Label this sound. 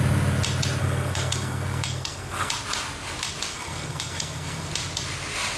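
toggle switch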